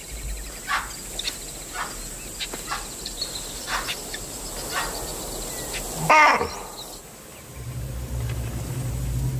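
Baboon alarm calls: a run of short sharp calls, then one loud bark about six seconds in that falls in pitch, raised at lions stalking nearby. A low steady hum sets in near the end.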